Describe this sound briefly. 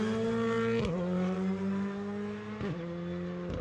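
Rally car engine at full throttle, accelerating hard through the gears. Its pitch climbs and drops sharply at each upshift, several times in a row, as the car passes.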